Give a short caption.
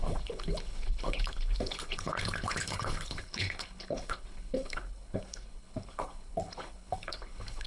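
Warm engine oil draining from a Yamaha Ténéré 700's sump through the drain-bolt hole, pouring and splashing.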